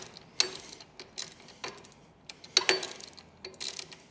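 Hand ratchet clicking as a socket runs in and snugs up bolts, irregular sharp ticks about two a second.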